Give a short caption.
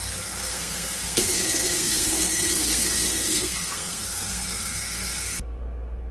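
Kitchen faucet running water over glass tumblers in a stainless-steel sink.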